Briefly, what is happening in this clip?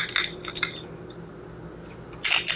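Light metal clicks and clinks of a crescent wrench being fitted onto the valve retaining screw of a Nelspot 007 paintball marker's valve body, coming in several short clusters.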